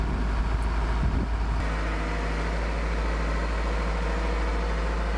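Engine of a crawler-mounted geothermal borehole drilling rig running steadily, with a heavy low rumble.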